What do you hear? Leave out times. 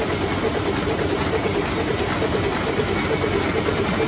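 2008 Heidelberg Speedmaster SM52-2 two-colour sheet-fed offset printing press running steadily with a low hum.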